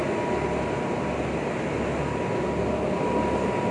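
Steady rushing background noise with a faint, steady high whine running through it.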